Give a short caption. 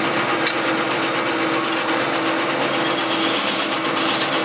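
Vertical bandsaw cutting through a bar of aluminum round stock: a steady, dense cutting noise with a fine rapid ticking texture.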